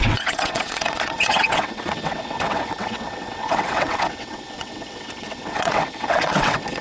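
Lower center-console trim piece being handled and fitted back into place by hand: scattered light clicks, taps and rustling.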